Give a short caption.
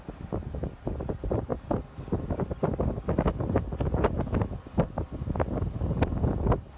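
Steady road and engine noise inside a moving car.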